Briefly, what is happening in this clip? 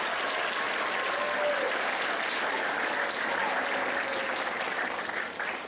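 A string orchestra's last chord dies away.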